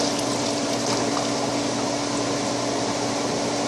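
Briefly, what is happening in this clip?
Steady machine hum and hiss with a constant low tone, like an appliance or air-handling unit running.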